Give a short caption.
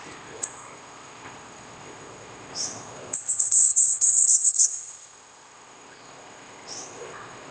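Caged songbird calling: a few single high chirps.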